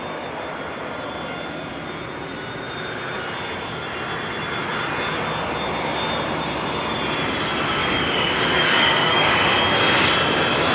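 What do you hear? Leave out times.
Turbofan engines of a FedEx Airbus A310-300 freighter (Pratt & Whitney PW4152s) on final approach: a steady high whine over jet noise that grows steadily louder as the aircraft comes closer.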